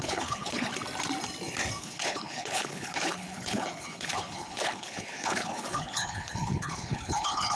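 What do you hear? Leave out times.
Large flock of sheep at a water trough: bells clinking and a few bleats.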